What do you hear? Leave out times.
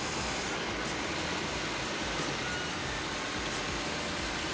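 Steady rush of breaking surf and wind on the shore, with the faint whine of a remote-control toy excavator's electric motors as it swings and digs sand.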